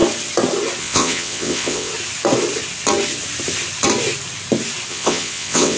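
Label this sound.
stir-frying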